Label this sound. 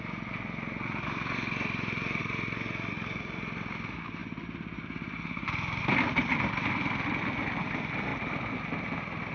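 go-kart engine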